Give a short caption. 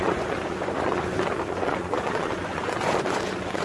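Motorboat engine running steadily under way, with wind buffeting the microphone.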